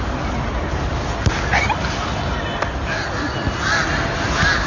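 A football kicked on a grass pitch: one sharp thud about one and a half seconds in, over a steady outdoor background. Faint wavering calls follow near the end.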